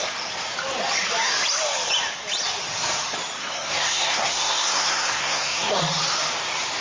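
Several electric 4WD radio-controlled buggies racing on an indoor dirt track. Their high motor whines rise and fall with throttle over a steady hiss of tyres on dirt.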